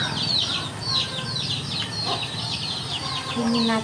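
Chicks cheeping: a steady run of short, high, falling chirps, several a second. A low voice-like call starts just before the end.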